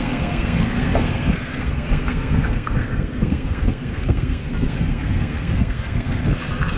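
Rattling and rumbling of a mountain bike rolling over a rough dirt track, picked up through a camera mounted on the seat post, with irregular knocks and clicks from the frame and some wind on the microphone.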